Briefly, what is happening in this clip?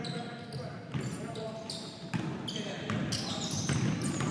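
Basketball bouncing on a hardwood gym floor during play, a run of sharp thuds throughout, echoing in the large hall, with players' voices calling out over it.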